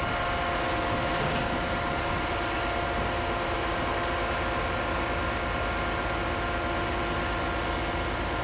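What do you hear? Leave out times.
City road traffic passing.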